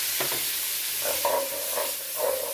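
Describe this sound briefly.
Water hitting hot butter and chilli powder in a pan, setting off a sudden loud sizzling hiss.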